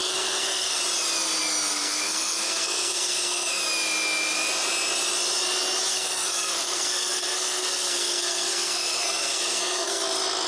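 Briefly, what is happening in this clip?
Electric hand planer running and shaving wood.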